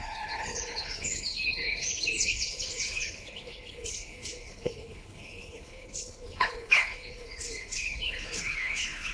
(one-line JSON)
{"title": "Mont-Saint-Guibert, Belgique - Peaceful morning", "date": "2016-03-19 06:05:00", "description": "Early in the morning, a peaceful day begins in Belgium. Birds are singing in the nearby forest.", "latitude": "50.64", "longitude": "4.61", "altitude": "116", "timezone": "Europe/Brussels"}